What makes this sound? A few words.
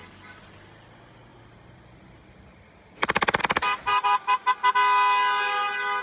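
car horn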